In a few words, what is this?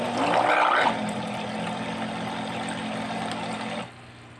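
water pump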